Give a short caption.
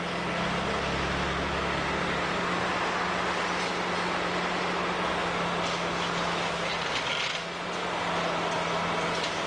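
Komatsu PC400 high-reach demolition excavator's diesel engine running steadily under load while its jaw attachment crushes a reinforced concrete slab, with occasional cracks and crunches of breaking concrete and falling debris.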